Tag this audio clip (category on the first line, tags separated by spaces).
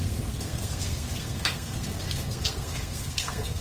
Sound effects > Natural elements and explosions
bolt lightning lightning-bolt rain rainstorm storm thunder thunderstorm weather